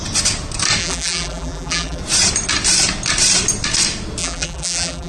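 Peeled raw sweet potato grated on the coarse side of a flat stainless steel grater: rasping strokes, about two a second, that stop about four and a half seconds in.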